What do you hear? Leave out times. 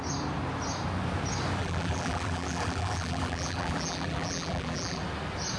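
City street traffic.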